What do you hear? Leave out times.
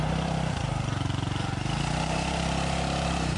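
Off-road go-kart's small engine running as it is driven over a dirt trail.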